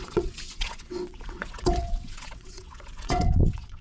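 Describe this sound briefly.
Water splashing and sloshing, with many irregular clinks and knocks of kitchenware, some of them ringing briefly.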